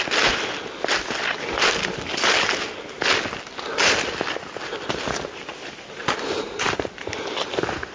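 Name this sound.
footsteps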